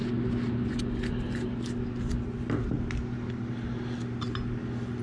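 Small metallic clicks and taps from a screwdriver working the side-panel screws of a Johnson Century spincast reel, the loudest about two and a half seconds in, over a steady low hum.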